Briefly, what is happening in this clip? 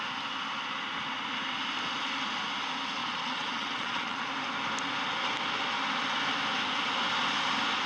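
John Deere 6R 185 tractor and Claas Quadrant large square baler running while baling straw. A steady, dense machinery noise that grows louder as the outfit draws near.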